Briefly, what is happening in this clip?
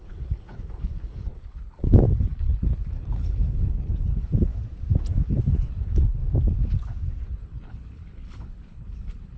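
Wind buffeting the microphone as a loud, uneven low rumble on an open boat deck, with scattered clicks and knocks.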